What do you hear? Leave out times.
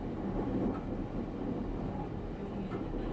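Cabin noise of a JR East E231-series commuter train running on the line.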